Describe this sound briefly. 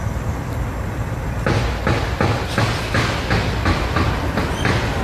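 A road vehicle passing by.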